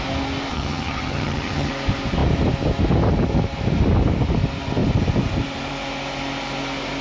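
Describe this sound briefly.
High-speed electric pedestal fan running, a steady motor hum under a rush of air, its pitch rising in the first moment as it comes up to speed.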